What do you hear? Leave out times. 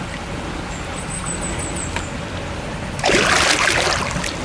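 A hooked carp splashing at the water's surface as it is drawn to the landing net.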